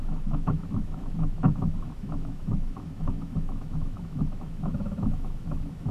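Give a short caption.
Fishing reel being cranked in while the rod is bent under load.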